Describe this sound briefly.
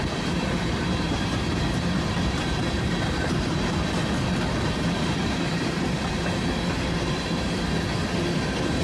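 Empty freight coal hopper cars rolling past, their steel wheels clacking rapidly over the rail joints over a steady rumble.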